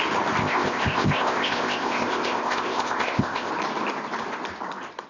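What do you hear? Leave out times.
Audience applauding.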